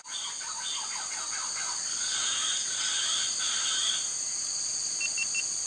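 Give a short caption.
Green pigeons (punai daun) calling.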